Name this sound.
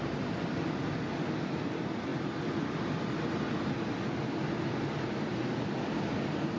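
car wash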